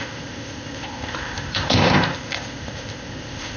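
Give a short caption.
A metal drawing compass being picked up and handled on a desk: a few light knocks and clicks.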